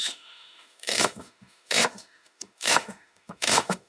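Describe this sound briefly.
Kitchen knife slicing a whole onion on a wooden cutting board.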